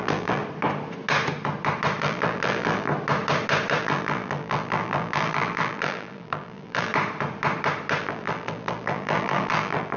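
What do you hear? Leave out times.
Broad kitchen knife mincing fresh garlic and ginger on a wooden cutting board.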